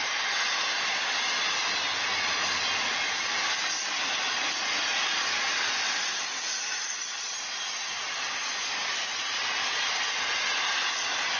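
Intermodal freight train cars rolling past at speed: a steady, loud rush of steel wheels on rail. A faint high wheel squeal comes in about halfway through.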